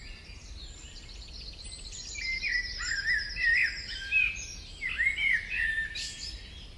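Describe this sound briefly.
Songbirds singing.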